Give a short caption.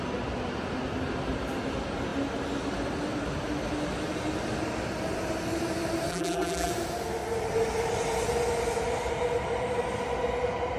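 E7/W7-series Hokuriku Shinkansen train moving along the platform with a steady rush of running noise and a traction-motor whine that climbs slowly in pitch as it gathers speed.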